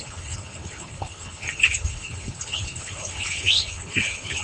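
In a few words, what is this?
bird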